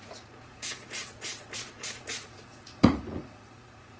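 Six short rubbing strokes, about three a second, as makeup is worked on with a brush or sponge, then a single sharp knock near the end, the loudest sound.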